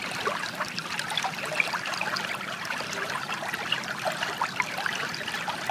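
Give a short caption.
Trickling, bubbling water with a dense crackle of small ticks.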